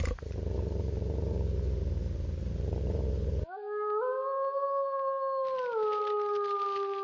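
A low rumbling noise cuts off abruptly, and about four seconds in a wolf begins one long howl. The howl rises slightly, then drops to a lower held pitch about two seconds later.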